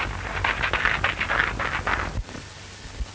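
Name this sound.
footsteps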